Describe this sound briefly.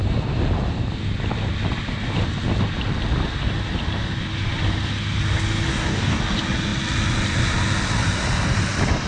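Case Maxxum tractor engine running under load while pulling a Super Tatú eccentric disc harrow, the steel discs cutting and throwing stubble soil. Strong wind noise on the microphone runs over it.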